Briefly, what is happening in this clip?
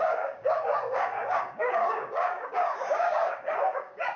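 Many dogs barking and yipping at once, loud and without a break.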